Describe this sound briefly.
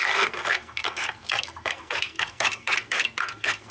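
Cream and eggs being whisked by hand in a tin pail.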